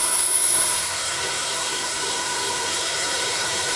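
Vertical double-head hot air popcorn machine running: a steady mechanical hum with several steady tones from its hot-air blower, and a brief high whine in the first second.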